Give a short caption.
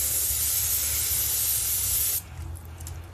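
Aerosol can of carburetor cleaner spraying in three bursts.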